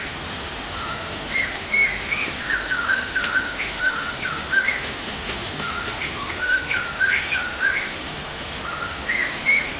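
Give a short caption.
Small birds chirping in short repeated calls over a steady high insect buzz.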